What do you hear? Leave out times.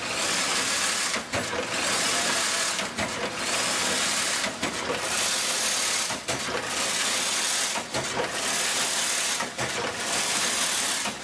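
Automated dual-wire chain link fence weaving machine running.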